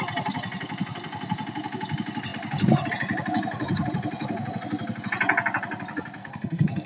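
A Mahindra mini tractor's diesel engine running steadily with an even, rapid chugging while it pulls a tined cultivator through the soil under load.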